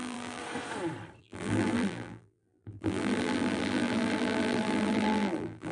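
Hand-held immersion blender puréeing chunks of roasted tomato and onion in hot liquid in a pot, switched on in four bursts with short pauses between, the motor's pitch dropping as it slows at the end of each burst.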